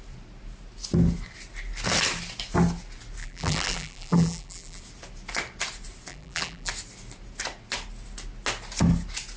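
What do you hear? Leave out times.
Tarot cards handled on a table: a scattering of separate taps and soft knocks as cards are drawn from the deck and set into a wooden card stand.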